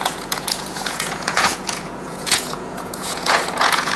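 Parchment paper crinkling and crackling in short, irregular bursts as it is handled and peeled off a sheet of puff pastry.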